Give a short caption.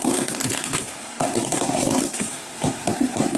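Broken slate pencil pieces and slate powder stirred and raked by hand in a bowl, making a dry, gritty crunching clatter.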